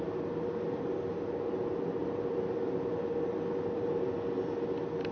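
Steady electrical hum of a multifunction facial beauty machine running during an ultrasonic treatment, one held mid-pitched tone over a soft hiss, with a few faint ticks near the end.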